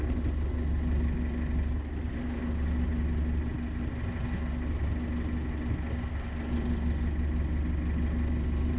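Narrowboat diesel engine running steadily at low revs in reverse gear, a constant low hum with a faint steady whine above it.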